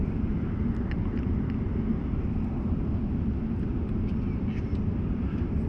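Steady low rumble of an airliner cabin in flight, with a few faint ticks over it.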